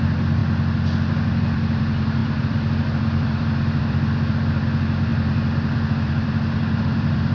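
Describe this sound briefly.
A large truck's diesel engine idling, a steady low drone that does not change.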